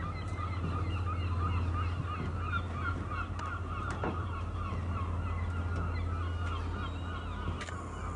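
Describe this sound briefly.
Many gulls calling over and over in a busy flock, over a steady low machine hum.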